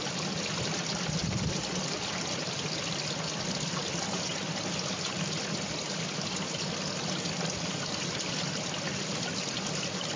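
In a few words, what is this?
water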